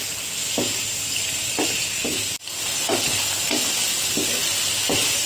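Clams and tofu sizzling in a non-stick frying pan while a spatula scrapes and tosses them in regular strokes, a little more than one a second. The sound drops out for a moment about two and a half seconds in.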